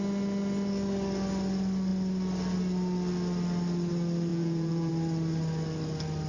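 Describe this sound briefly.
A 1974 Wayne wood chipper's engine running steadily at high speed.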